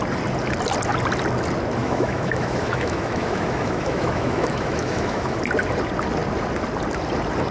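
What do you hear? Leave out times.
Shallow river water running over and around rocks in a steady rush, with brief sharp ticks here and there.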